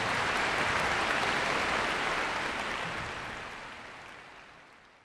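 Audience applauding after a concert band performance, fading out over the last few seconds.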